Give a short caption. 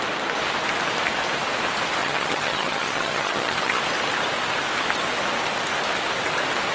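Steady rain falling on dense tropical foliage: an even hiss with scattered sharper ticks of single drops.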